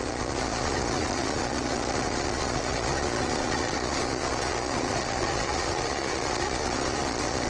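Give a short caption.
Horizontal boring machine running steadily under load: a small engine drives the drill rod while a 4 3/8-inch back reamer grinds through concrete, with water flushing the cut.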